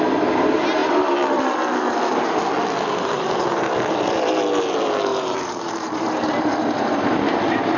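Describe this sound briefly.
A pack of short-track stock cars' V8 engines racing together, several engine notes overlapping.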